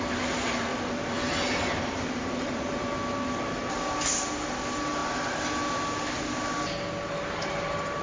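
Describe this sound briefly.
Assembly-line machinery ambience.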